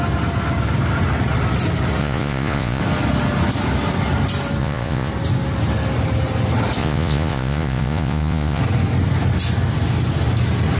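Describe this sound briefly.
CC 201 diesel-electric locomotive running slowly past with its engine rumbling steadily, while it shunts a short train of ballast and freight wagons.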